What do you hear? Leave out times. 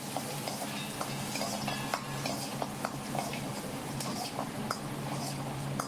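Minced garlic sizzling in hot oil in a wok.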